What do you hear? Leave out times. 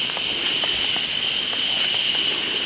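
Rainforest insects calling in a steady, high-pitched chorus, with scattered light footsteps of people walking on the walkway.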